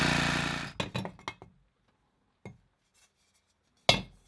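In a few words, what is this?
small engine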